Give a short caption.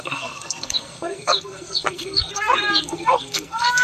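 Chickens clucking.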